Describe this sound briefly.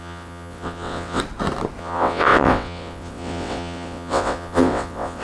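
Cardboard product packaging being opened and handled: crinkling and tearing of the wrapping, the box rustling and being set down on a wooden table.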